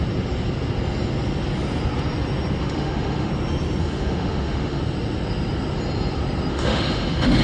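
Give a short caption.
Slitter rewinder humming steadily, with a handful of short scraping knocks as the slitting knife holders on the shaft are handled.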